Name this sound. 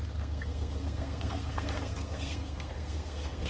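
fish splashing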